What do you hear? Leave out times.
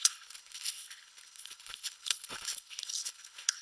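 Handling noise from small objects: about seven sharp clicks and taps spread irregularly, with faint short rustles between them, as a plastic tube of solder wire and the amplifier circuit board are picked up, turned and set down.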